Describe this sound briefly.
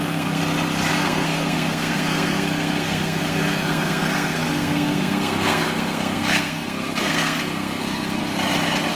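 Chaff cutters chopping green fodder.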